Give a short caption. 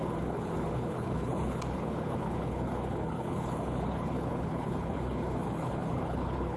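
A vehicle engine idling steadily, a low even hum under a constant hiss.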